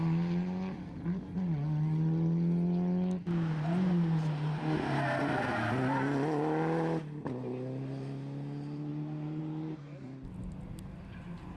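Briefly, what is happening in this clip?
Rally cars at full speed in several short cuts. A Subaru Impreza's flat-four engine climbs in pitch as it accelerates. A Toyota Celica slides through a tarmac corner with loud tyre squeal, the loudest part. Another car approaches.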